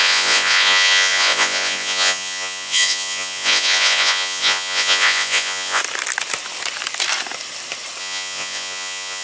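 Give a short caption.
Handling noises.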